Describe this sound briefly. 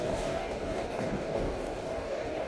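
Steady running noise of an electric commuter train heard from inside the carriage, with wheels rolling on the rails.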